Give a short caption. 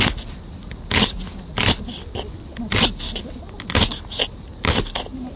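Knife slicing a leek into rings on a wooden cutting board: a crisp crunch ending in a tap on the board.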